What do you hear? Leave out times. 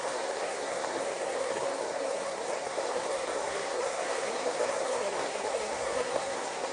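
Compressed air rushing steadily through an inflation hose into a rubber ship-launching airbag, a loud even hiss.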